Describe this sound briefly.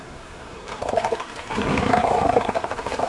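Southern elephant seals calling.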